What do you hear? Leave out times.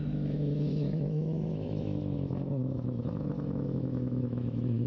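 Ford Fiesta R5 rally car's turbocharged four-cylinder engine revving hard on a gravel stage, its pitch climbing and dropping again and again with gear changes and lifts.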